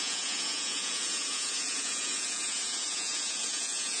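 MK5 pneumatic rock drill running on compressed air, giving a loud, steady hiss of air.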